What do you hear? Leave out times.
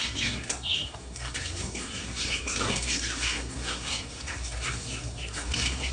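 A flock of budgerigars feeding, a continuous busy chatter of short chirps mixed with clicks of pecking at food, with a few louder sharp chirps scattered through.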